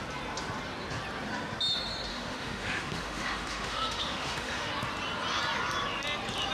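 Voices shouting and calling across an outdoor football pitch over steady crowd and field noise, with a brief high shrill peep about one and a half seconds in.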